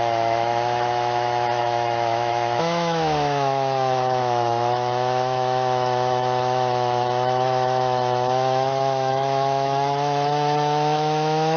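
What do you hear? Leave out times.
Gasoline two-stroke chainsaw running at high revs while cutting branches off a felled tree.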